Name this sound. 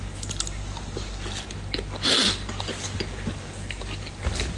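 chewing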